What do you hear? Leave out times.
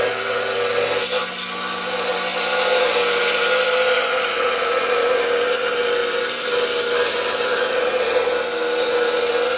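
Scroll saw cutting plywood with a flat No. 3 blade, a steady reciprocating buzz mixed with the hiss of its dust blower.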